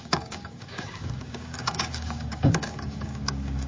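Worm-drive hose clamps on a silicone intake hose being tightened with a hand nut driver: irregular light clicks and ticks from the clamp screw and tool, with a few sharper knocks, over a faint low hum.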